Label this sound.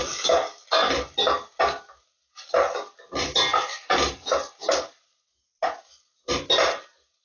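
spatula stirring pot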